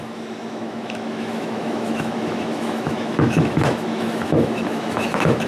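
Handling noise: a few light knocks and clunks in the second half as a small wooden box and an extension cord are moved about on a concrete floor, over a faint steady hum.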